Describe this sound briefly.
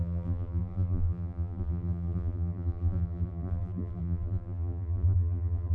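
Cabin of a Heathrow ULTra personal rapid transit pod riding along its guideway: a steady low rumble with a constant electric hum.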